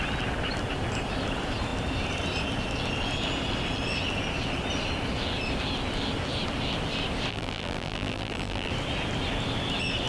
United States Minor Outlying Islands - Laysan albatross soundscape ...
Sand Island ... Midway Atoll ... laysan albatross soundscape ... open lavalier mics ... birds ... laysan albatross eh eh eh calls are usually made by birds on the nest ... though they may not be ... as the area is now covered with chicks ... bonin petrels ... white terns ... background noise ...
March 2012